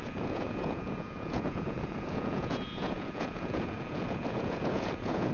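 Wind buffeting the microphone and road noise from a Hero Splendor motorcycle cruising along a highway, its engine running steadily underneath. A brief high tone sounds about three seconds in.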